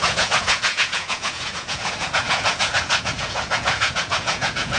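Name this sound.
steam train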